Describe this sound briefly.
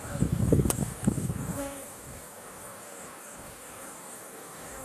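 A honeybee colony humming steadily on an open hive frame. A few louder low rumbles break in.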